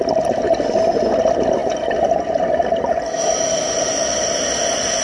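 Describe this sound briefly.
Scuba divers breathing through regulators underwater, heard close to the camera.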